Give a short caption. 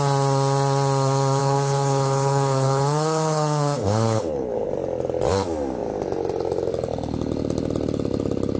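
A Supmix chainsaw with a 61.5 cc big-bore kit cutting through a log at full throttle, engine speed sagging and recovering under load.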